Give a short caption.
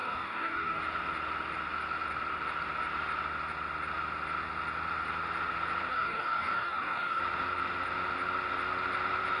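Street motorcycle engine pulling up through the gears.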